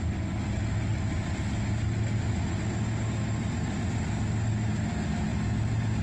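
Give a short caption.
BNSF diesel-electric freight locomotives, GE ES44C4s with GEVO V12 engines and an EMD SD70ACe between them, working under power as they pull a double-stack train past. It is a loud, steady, deep diesel engine drone.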